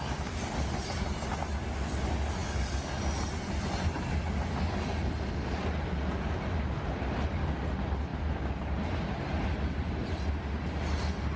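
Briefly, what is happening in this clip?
A freight train of covered hopper cars rolling past at speed.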